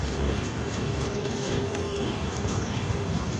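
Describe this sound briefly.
Puffed rice rattling and crackling as it is shaken and tossed in a plastic bucket to mix it, over steady street traffic with engines running.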